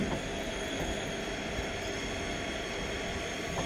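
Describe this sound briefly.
Suburban electric multiple-unit (EMU) local train rolling slowly along the platform with a steady running noise.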